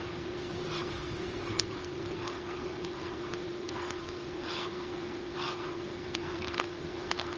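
Knife blades shaving a small wooden spoon by hand, a straight carving knife and then a hook knife hollowing the bowl: soft scraping cuts and small clicks now and then, with a cluster of quick strokes near the end. A steady low hum runs underneath.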